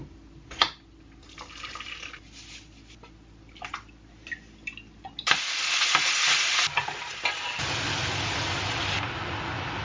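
A few knife taps on a wooden chopping board over a steady low hum. About five seconds in, mince starts sizzling loudly in a frying pan as it is stirred.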